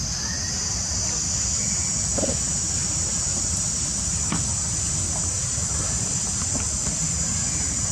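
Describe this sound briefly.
Steady, high-pitched drone of insects over a low steady rumble, with a few faint clicks.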